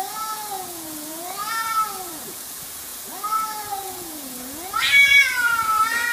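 Two cats yowling at each other in long, wavering drawn-out calls, the loudest and highest near the end.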